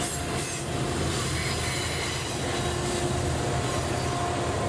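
Double-stack intermodal freight train rolling past, with Union Pacific rear diesel locomotives passing near the end. The wheels grind and squeal on the rails over a steady engine drone, echoing off the canyon walls.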